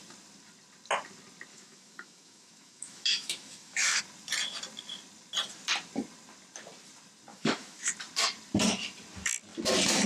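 Wooden spoon stirring and knocking in a stainless-steel saucepan of blended bean sauce: irregular scrapes and a few separate knocks.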